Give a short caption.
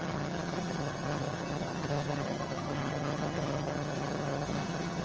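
Light single-engine aircraft's engine and propeller running steadily in flight, heard from inside the cockpit as an even, low drone.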